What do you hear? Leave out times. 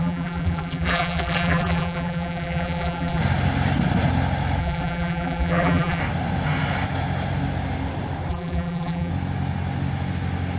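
Diesel engine of a CAT excavator running steadily while its bucket tears into a house, with about five loud crashes and crunches of breaking wood and roofing spread through.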